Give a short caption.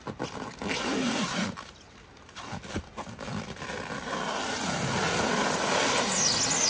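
Clear plastic stretch wrap being pulled off a large roll and wound around tree trunks: long rasping, crinkling pulls with short pauses between them.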